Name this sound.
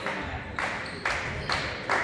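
impacts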